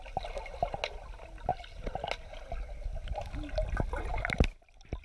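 Swimming-pool water heard through a camera held underwater: a muffled gurgling, bubbling wash with scattered clicks, and one sharp, loud knock a little before the end.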